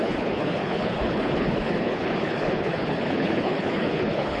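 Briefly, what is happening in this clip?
Steady rush of a small stream's running water.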